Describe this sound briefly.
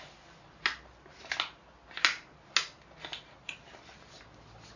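A sheet of paper being folded and creased by hand, giving short crisp crackles.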